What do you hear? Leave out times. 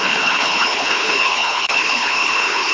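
Makita corded circular saw cutting through a sheet of plywood.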